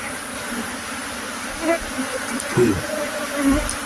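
A swarm of honeybees clustered on a tree branch buzzing faintly, with a few bees passing close by in brief, louder hums.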